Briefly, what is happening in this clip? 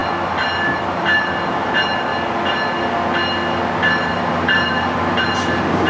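Brookville BL20GHM diesel locomotive approaching slowly at the head of a short train, its engine running steadily and growing louder as it nears.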